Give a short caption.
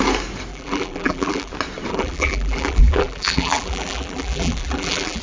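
Close-miked chewing and crunching of crunchy bits from a chocolate ice cream and Kinder Bueno White dessert: a run of sharp crunches and crackles.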